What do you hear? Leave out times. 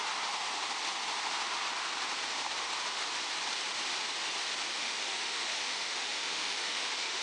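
Water pouring over a stepped concrete weir, a cascade of several low drops, making a steady, even rush.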